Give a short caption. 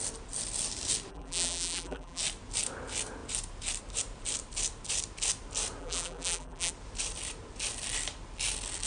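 A 1940s GEM Flip Top G-Bar single-edge safety razor with a new GEM blade cutting through lathered stubble on the neck.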